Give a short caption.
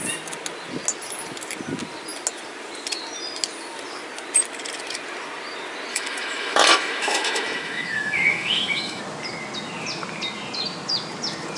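Tin snips clicking as they cut the thin tin of an olive oil can.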